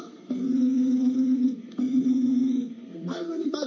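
A man's voice holding two long, steady, low notes, each about a second, with a short break between them, a drawn-out vocal effect rather than ordinary words.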